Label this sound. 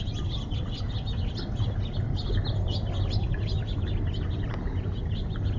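birds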